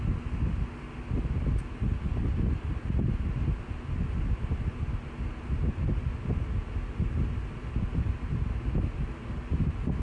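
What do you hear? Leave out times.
Kitchen tap water running into a stainless-steel sink while a makeup brush is rinsed and squeezed under the stream: a steady, low, uneven rush of water.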